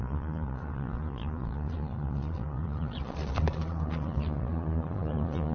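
Wind rumbling on the microphone, with a cluster of short rustles and rattles about halfway through and again near the end as a kestrel caught in a noose-covered wire trap (bal-chatri) beats its wings against the cage.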